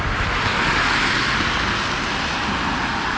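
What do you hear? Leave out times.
Street traffic passing.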